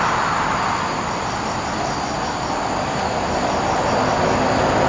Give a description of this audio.
A small village in the evening, Traffic Sound, Sound of insects, Dogs barking, Zoom H2n MS +XY